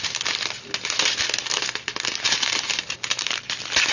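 Crinkling of a strip of small clear plastic bags of diamond painting drills as it is handled and turned over in the hands, irregular crackles throughout.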